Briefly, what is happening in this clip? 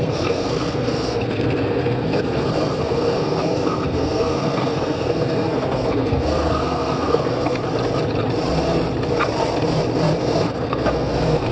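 Drill press spinning a wire cup brush against a rusty steel adjustable wrench, stripping the rust: a steady motor hum under a continuous rasping scratch that varies as the wrench is moved against the bristles.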